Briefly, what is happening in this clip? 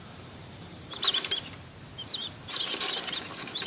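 Several king quail (Chinese painted quail) chicks peeping.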